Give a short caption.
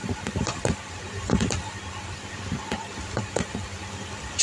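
About a dozen faint, sharp clicks at irregular intervals.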